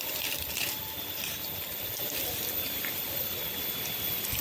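Rustling and light crackling of bamboo leaves and stems being brushed and handled, with a cluster of small clicks and snaps in the first second and a few more scattered after.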